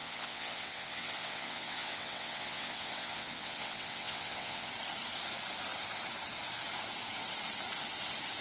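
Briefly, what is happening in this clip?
Fountain jets spraying and splashing back into the pool: a steady rush of falling water.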